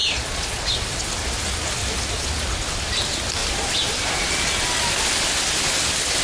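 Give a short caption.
Steady hiss of water, falling rain or running water, laid as a nature-ambience soundtrack, with occasional short chirps over it.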